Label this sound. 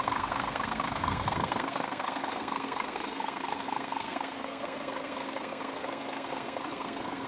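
truck engine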